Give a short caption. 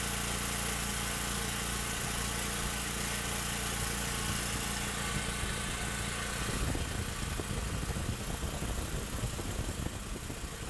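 Briggs & Stratton portable generator's single-cylinder overhead-valve engine running steadily with no load at its governed speed, about 3700 rpm, which is within spec. Several stretches of rough noise sit on top.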